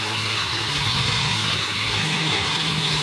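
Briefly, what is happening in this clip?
Tractor engines revving hard under heavy load as one tractor tows a loaded tractor stuck in deep mud.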